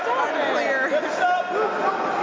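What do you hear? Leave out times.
Many overlapping voices shouting and calling out at once in a large, echoing gym during a wrestling bout.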